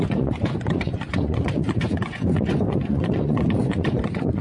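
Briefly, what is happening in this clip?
Shod draught horse's hooves clip-clopping on asphalt as it pulls a wooden cart, with the cart and harness rattling along continuously.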